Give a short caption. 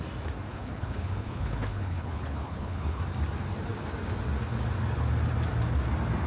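Street traffic.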